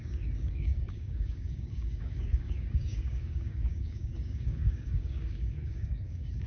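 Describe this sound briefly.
Yard ambience: faint, short bird chirps over a low, uneven rumble.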